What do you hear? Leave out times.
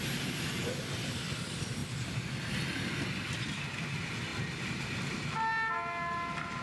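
EN57 electric multiple unit arriving and running past along the platform: a low rumble of wheels and motors that grows louder as it approaches and stays loud while the carriages go by, with a thin high squeal early in the pass.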